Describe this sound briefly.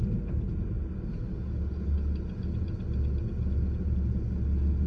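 Lobster boat's inboard engine running steadily with a low rumble.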